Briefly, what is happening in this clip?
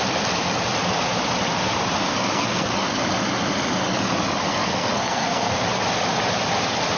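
Creek water rushing steadily as it spills over a small concrete weir into a shallow channel.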